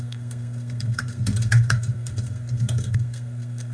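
Computer keyboard typing: a run of quick, irregular keystroke clicks over a faint steady low hum.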